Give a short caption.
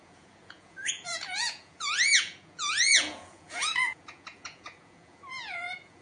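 Alexandrine parakeet calling: a long run of short whistled chirps and squawks that swoop up and down in pitch, coming in quick clusters.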